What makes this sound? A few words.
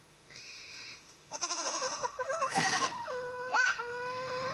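farm animal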